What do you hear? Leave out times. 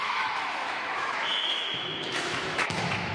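Volleyball play in a sports hall.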